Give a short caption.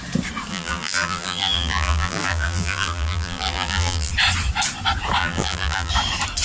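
Dogs panting and sniffing close by, with scuffling and knocks from play with a toy ball on grass.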